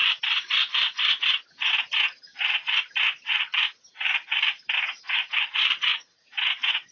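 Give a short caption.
Bulbul distress calls used as a trapping lure.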